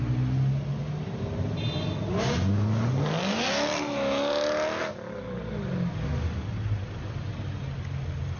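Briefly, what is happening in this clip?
Sports car engines revving and accelerating away.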